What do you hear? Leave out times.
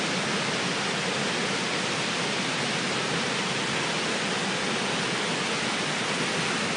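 Whitewater stream rushing through a narrow rock gorge: a steady, loud, unbroken noise of churning water.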